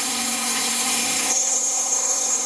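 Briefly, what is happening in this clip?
CNC machining centre spindle milling an aluminium profile with an end mill: a steady machine hum and whine.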